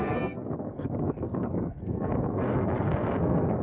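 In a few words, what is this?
shouting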